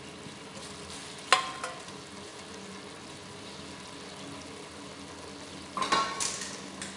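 Fenugreek seeds, onion and spices cooking in oil with a little water in an aluminium pot: a steady sizzle and bubbling as the seeds soften. There is a sharp tap about one and a half seconds in and a clatter near the end.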